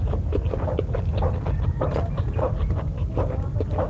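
Close-miked eating sounds: wet chewing and lip smacks of chicken adobo and rice, many short irregular clicks, over a steady low hum.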